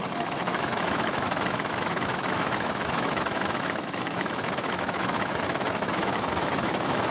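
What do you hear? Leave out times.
Large wooden crank rattles (Ratschen, the clappers that replace church bells in Holy Week) being cranked, giving a continuous, rapid wooden clattering.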